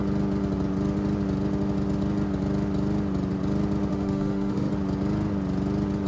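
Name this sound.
lawn mower engine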